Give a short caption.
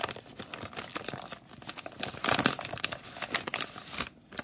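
Handmade paper blind bag crinkling, rustling and tearing in irregular bursts as it is handled and cut open with scissors, with short quiet pauses.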